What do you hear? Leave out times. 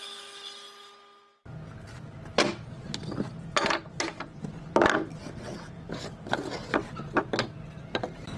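A table saw running.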